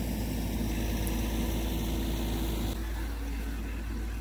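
Bobcat E42 mini excavator's diesel engine running steadily, a little quieter from about three seconds in.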